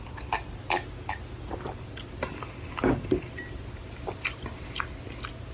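A man sipping beer from a glass and swallowing, with small wet mouth clicks and lip smacks scattered through, and one sharper click about two and a half seconds in.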